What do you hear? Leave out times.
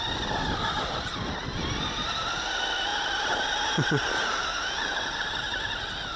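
Small electric drive motor of a toy RC snowmobile (Polaris Rush Pro-Ride model) whining as it churns through deep snow.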